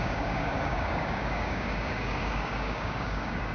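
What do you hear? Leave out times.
Steady motorway traffic noise, an even rush of passing cars and trucks at a constant level.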